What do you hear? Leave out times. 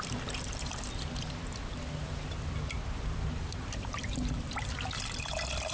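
Water trickling and dripping.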